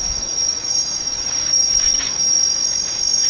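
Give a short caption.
Steady, high-pitched chorus of insects trilling without a break.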